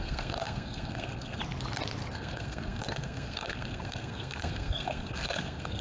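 A pit bull–husky mix dog chewing raw chicken, with about six sharp, irregular crunches of bone.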